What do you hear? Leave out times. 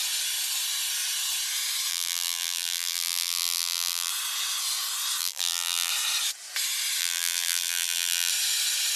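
Handheld gas blowtorch burning with a steady hiss as its flame is played over pallet-wood slats to char them.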